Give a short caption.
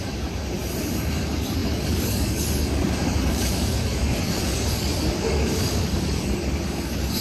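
Freight cars of a Norfolk Southern manifest train rolling past close by: a steady rumble of steel wheels on rail with repeated clacking and short high-pitched wheel squeals.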